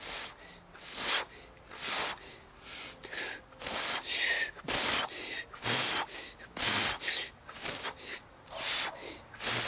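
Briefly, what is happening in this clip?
Wim Hof method power breathing: a person taking rapid, deep breaths in and out in a quick, even rhythm, part of a round of 50 breaths before a breath hold.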